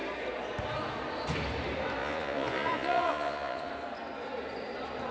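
A futsal ball being kicked and bouncing on a hard court, with sharp thuds about a half and one and a half seconds in, over a steady babble of players' voices and a raised shout about two and a half seconds in.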